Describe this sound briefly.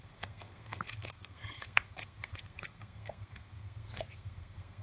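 Pages of a planner sticker book riffled quickly under the thumb: a fast, irregular run of light paper flicks and ticks, over a faint steady low hum.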